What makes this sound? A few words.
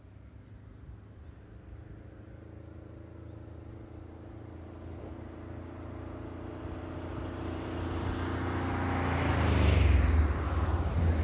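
vehicle passing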